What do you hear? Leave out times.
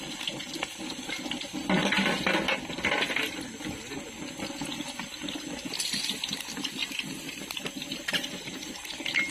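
Batter-coated egg pieces deep-frying in hot groundnut oil, a steady sizzle.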